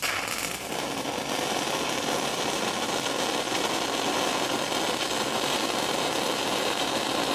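Stick-welding arc with a 6010 electrode laying a tack weld in the root at the bottom of a pipe joint: a steady, even crackle that strikes up about a third of half a second in.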